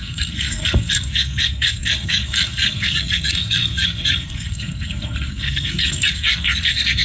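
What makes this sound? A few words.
frogs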